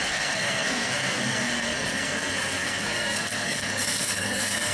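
ORTUR Laser Master 2 blue diode laser engraver running a job on a glass on its Y-axis rotary roller: a steady whir from the laser module's cooling fan with a faint motor whine, a little louder about four seconds in.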